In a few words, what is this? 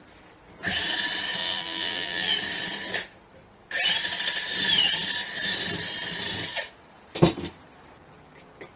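drill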